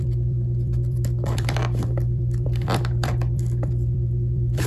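Small plastic action-figure heads being handled and set down on a tabletop: scattered light clicks and taps over a steady low hum. Near the end a rustle of crinkling plastic packaging starts.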